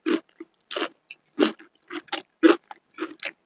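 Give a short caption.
Close-miked chewing of a mouthful of bean sprouts, fried tofu and rice.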